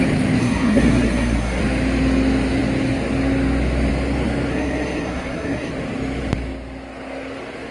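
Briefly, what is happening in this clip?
A large road vehicle's engine running close by.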